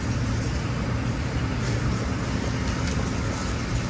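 Steady low rumble of outdoor background noise, with a few faint ticks.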